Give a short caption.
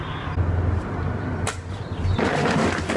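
A sharp click.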